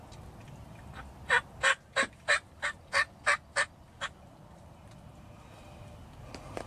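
Turkey yelping: a run of about nine sharp, loud yelps at about three a second, then a softer, rougher call near the end.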